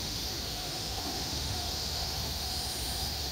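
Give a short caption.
Insects droning steadily.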